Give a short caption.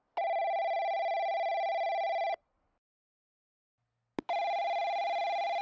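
Japanese railway platform electric bells ringing: four Kanno-type opening bells.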